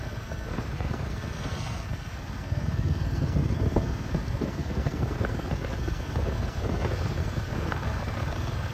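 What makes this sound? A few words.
vehicle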